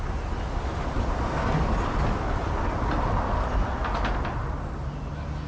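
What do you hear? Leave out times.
Rumble of road traffic passing.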